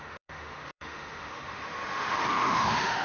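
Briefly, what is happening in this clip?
A steady low engine hum, broken by many brief dropouts in the audio.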